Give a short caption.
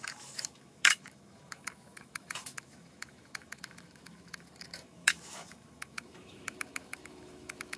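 Steel engine parts and a hand tool clinking and scraping against each other and the aluminium crankcase as a small four-stroke engine's crankshaft and connecting rod are worked loose: scattered sharp metallic clicks, a few of them much louder.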